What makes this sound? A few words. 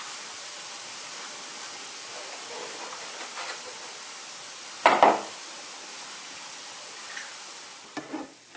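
egg cracking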